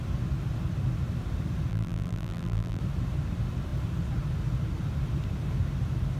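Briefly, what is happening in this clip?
Steady low rumble of a Boeing 777-300 airliner cabin in flight: engine and airflow noise heard from a rear window seat.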